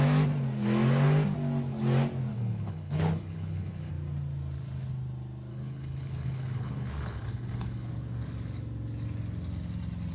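Demolition derby truck engine revving hard in repeated swells, rising and falling about once a second, with a couple of sharp knocks one and a half to three and a half seconds in. About three and a half seconds in it drops back to a steadier, lower run.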